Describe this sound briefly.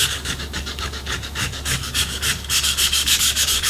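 Sandpaper pressed down by the fingers and rubbed in quick back-and-forth strokes over the tip of a cane clarinet reed on a glass plate: a steady rasping scratch as the tip is sanded thin in the last shaping step.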